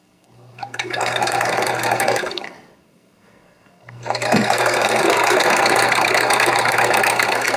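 Electric sewing machine stitching in two runs: a short run of under two seconds, a pause, then a longer steady run from about four seconds in, a low motor hum under rapid needle ticking.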